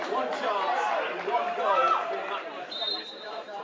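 Spectators' voices at a small football ground, several people talking and calling out over one another, with a short whistle blast about three seconds in.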